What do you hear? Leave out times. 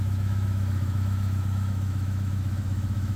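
Ford Escort Mk1 RS1600's Cosworth BDA twin-cam four-cylinder engine running steadily, with no revving.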